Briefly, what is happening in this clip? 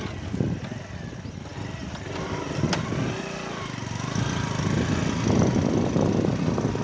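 Motorcycle engine running while riding along a bumpy dirt track, with a rumbling noise that rises and falls throughout.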